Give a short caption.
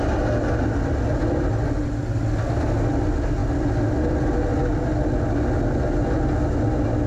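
Snowplow truck running steadily under load, its diesel engine rumbling along with the rush of snow being pushed and thrown as its underbody grader blade clears the road.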